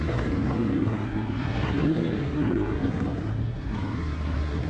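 Motocross bike engine being ridden hard, its pitch rising and falling several times with the throttle.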